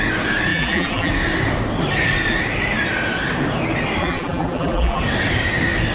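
Electric bumper cars driving around the rink: a steady rolling rumble with a high whine that dips and rises as they move.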